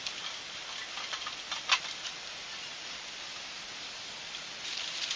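Small twig fire crackling inside an Element wood-burning camp stove: scattered sharp pops and ticks, one louder pop about one and a half seconds in.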